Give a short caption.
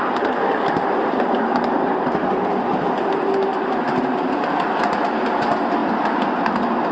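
Miniature ride-on railway train running along its track: a steady rumble of the wheels on the rails.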